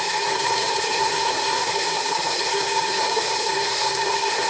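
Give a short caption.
Scooter engine running with the variator cover removed.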